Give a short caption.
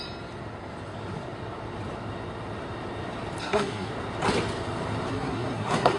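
Passenger train rolling slowly past close by, its wheels clicking over rail joints.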